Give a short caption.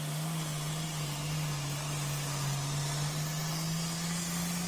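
International pulling tractor's diesel engine running at high revs under load as it drags the weight sled.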